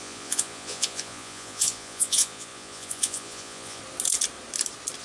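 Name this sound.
battery adhesive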